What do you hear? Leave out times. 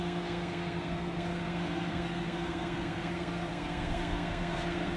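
Tugboat's diesel engine running steadily under load as it pushes against a cargo ship, a constant deep drone with water churning along the hull.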